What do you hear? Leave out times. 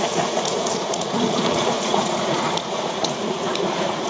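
Gloved hands rubbing chicken drumsticks through dry breadcrumbs in a stainless steel bowl, a soft gritty rustle.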